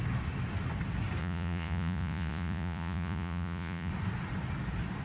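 Steady low hum and rumble of machinery in a large indoor amusement hall where kiddie rides are running.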